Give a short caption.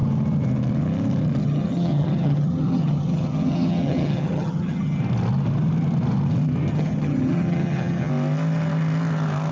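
Mega mud truck engine revving hard over a dirt race course, its pitch climbing and dropping again and again with the throttle.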